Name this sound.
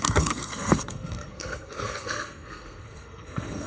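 card pack wrapper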